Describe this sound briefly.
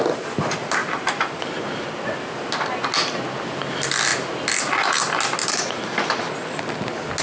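Small metal parts of a GoGo Elite mobility scooter's clutch and transaxle clicking and rattling as they are fitted together by hand. Irregular single clicks.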